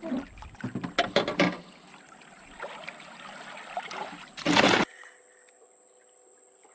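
Small tarpon thrashing and splashing at the side of the boat as it is landed by hand, with a cluster of sharp splashes about a second in and a loud burst of splashing just after five seconds that cuts off suddenly.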